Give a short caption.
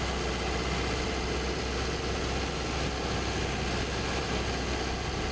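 Tour bus engine running at low speed in stop-and-go traffic, heard from inside the cabin as a steady hum whose low drone shifts pitch a few times.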